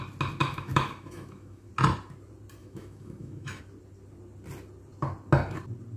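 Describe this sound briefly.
Kitchen knife cutting a baked cake in a glass baking dish and on a ceramic plate.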